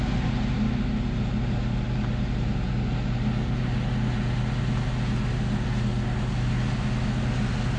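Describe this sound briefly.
Silage corn chopper at work: a loud, steady machine drone with a low hum.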